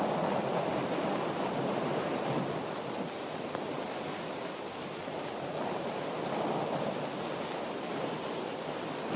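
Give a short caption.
Steady rushing wind on an old film soundtrack, swelling and easing gently.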